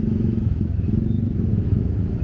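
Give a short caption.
Street traffic: a steady low rumble of motor vehicle engines running close by.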